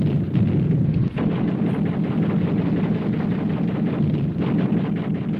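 Combat gunfire on a wartime film soundtrack: a dense run of reports over a continuous low rumble, with a brief break about a second in.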